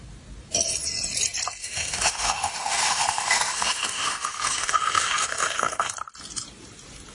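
Water poured in a steady stream into a glass pitcher of loose tea leaves, the pitch of the splashing rising as the pitcher fills. The pour starts about half a second in and stops abruptly about a second before the end.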